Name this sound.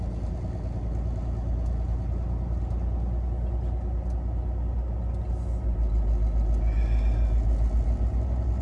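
truck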